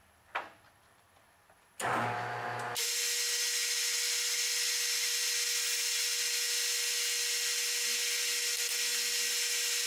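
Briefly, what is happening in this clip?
A few light clicks and knocks as a metal bar is fitted into a lathe's collet chuck.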